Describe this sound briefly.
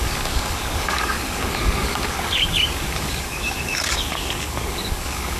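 Male leopard feeding on a kudu carcass: faint chewing and tearing with a few sharp cracks.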